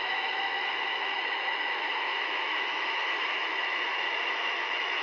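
Berlin U-Bahn train running, heard from inside the car: a steady rushing noise with a constant high whine.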